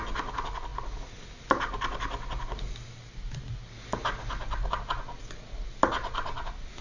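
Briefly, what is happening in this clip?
The coating of a scratch-off lottery ticket being scraped off with the edge of a poker chip, in short bursts of rapid strokes with brief pauses between them.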